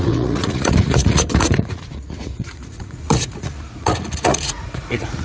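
Several sharp knocks and taps as a hand strikes the housing of a Ford Windstar's inertia fuel-pump cutoff switch to trip it. A quick cluster comes about half a second in, then single knocks around three to four and a half seconds in.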